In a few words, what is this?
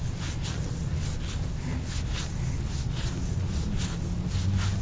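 paper towel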